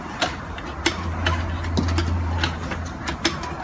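Automatic donut machine running, its batter depositor clicking about twice a second as it drops dough rings into the hot oil, over a steady low hum.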